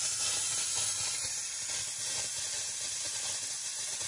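Kitchen tap spraying a steady hiss of mixed water and compressed air. A compressor is blowing the last water out of the cold-water line so the pipes won't freeze over winter.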